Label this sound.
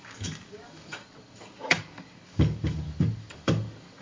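handling noise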